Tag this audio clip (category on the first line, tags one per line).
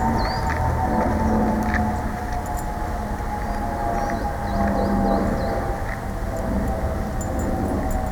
Soundscapes > Nature
alice-holt-forest
raspberry-pi
phenological-recording
natural-soundscape
field-recording
meadow
nature
soundscape